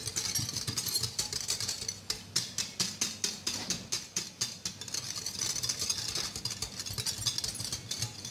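Wire whisk beating a milk, egg and sugar mixture in a glass bowl to dissolve the sugar. The tines tick rapidly against the glass, several times a second, with a wet swishing.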